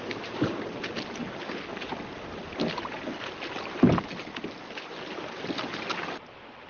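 A plastic fishing kayak towed on a rope through rocky creek shallows: scattered knocks and scrapes, with one heavier thud about three and a half seconds in, over moving water and wind on the microphone. It drops to a quieter water hush near the end.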